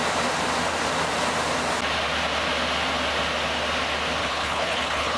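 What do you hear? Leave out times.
Boeing 737 in cruise flight, heard from inside: a steady rush of airflow with a low engine drone.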